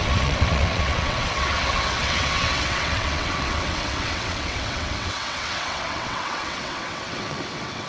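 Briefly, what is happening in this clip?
Airbus A320-211's CFM56 turbofan engines at takeoff thrust as the jet rolls down the runway and climbs away: a loud jet noise with a faint whine.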